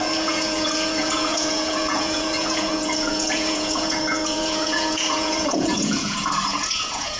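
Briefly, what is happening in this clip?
A brass kinetic fountain sculpture running.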